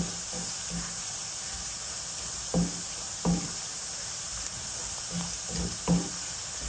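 Oil sizzling in a non-stick pan as a wooden spatula stirs a thick mix of fried ginger, garlic, chillies and chilli powder, the powder frying in the oil. There is a steady hiss, with irregular soft knocks and scrapes of the spatula against the pan every second or two.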